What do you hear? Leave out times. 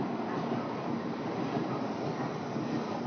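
Tokaido Shinkansen train cars rolling slowly past along the platform.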